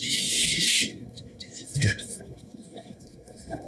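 Brief rustle of sublimation paper as a paper-wrapped skinny tumbler is handled, then one soft thump about two seconds in as it is laid into a foam-padded holder.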